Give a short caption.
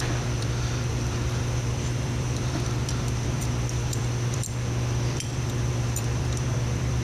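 A steady low mechanical hum.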